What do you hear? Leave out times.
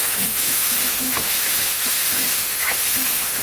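Tap water running into a bowl of blanched greens in a sink, with splashing as the greens are rinsed.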